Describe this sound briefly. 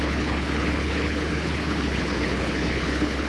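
Engine of a compact tracked loader running steadily under load as it pulls a log cabin on a trailer, with a constant hum over a low rumble.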